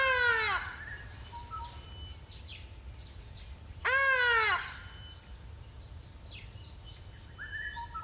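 Hadeda ibis calling: two loud, piercing calls, each dropping in pitch and lasting under a second, one right at the start and one about four seconds in. Faint chirps of smaller birds sound in between.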